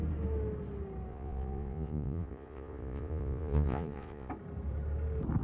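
Weidemann compact wheel loader running, heard from inside its cab: a steady engine drone with a whine that drifts up and down in pitch, and two sharp knocks in the second half.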